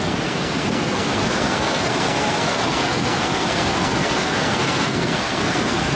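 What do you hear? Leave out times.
Ocean surf breaking and washing in the shallows, a steady rushing sound that goes on without pause.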